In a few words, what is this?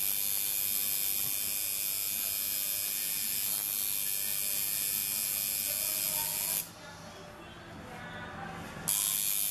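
tattoo machine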